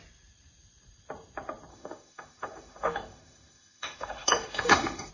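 Light clinks and knocks of a metal deflagrating spoon and a lid against a glass gas-jar cylinder as the oxygen jar is opened and the burning magnesium is lowered in. The clinks come in two runs, the second louder, with the loudest ring about four and a half seconds in.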